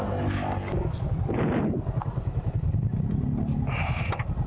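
Motorcycle engine running on the move, a low, rapidly pulsing note, with a short hiss about one and a half seconds in and a brief higher-pitched burst near the end.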